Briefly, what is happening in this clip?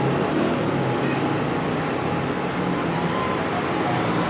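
Steady background rumble of road traffic.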